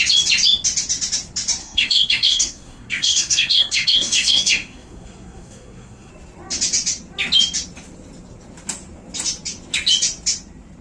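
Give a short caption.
Small caged birds chattering and twittering, high-pitched, with fast runs of repeated notes.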